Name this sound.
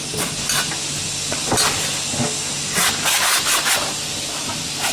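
knocking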